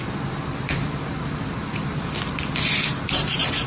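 Scratching the coating off a Texas Lottery scratch-off ticket: short rubbing strokes, thickest in the second half, with one sharp tick about a second in.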